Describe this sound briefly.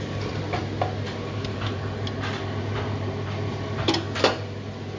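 Occasional clinks and knocks of non-stick pans, glass lids and plates shifting in an open dishwasher's racks, over a steady low hum.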